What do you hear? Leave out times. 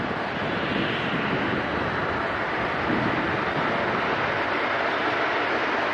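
A lash-up of Conrail diesel locomotives approaching and running under power, a steady rumbling noise that grows gradually louder as they draw near.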